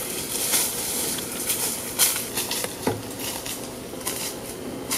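Footsteps crunching through dry leaf litter and brushing past undergrowth, as a string of uneven crackles and rustles.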